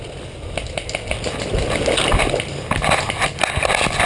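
Tall grass and brush rustling against a body-worn camera and clothing as someone pushes down into the grass. In the second half comes a quick run of sharp knocks and clicks, the loudest near the end, as gear and the airsoft rifle bump about.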